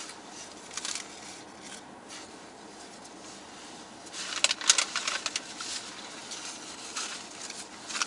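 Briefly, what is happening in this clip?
Chewing food, with a paper food wrapper rustling and crinkling as it is handled.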